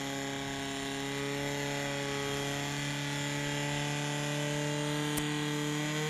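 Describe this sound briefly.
Portable fire pump engine running steadily at high revs with an even, unchanging pitch, driving water through the attack hoses.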